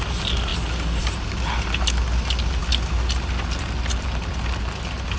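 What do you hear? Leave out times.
Close-up eating sounds: chewing of a fried chicken cutlet, with many small irregular mouth clicks and crackles over a steady low hum.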